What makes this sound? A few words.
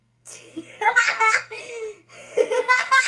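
child laughter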